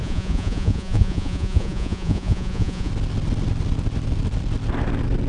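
Harley-Davidson Street Glide V-twin engine running steadily at cruising speed, with a steady rush of wind over a helmet-mounted lavalier microphone.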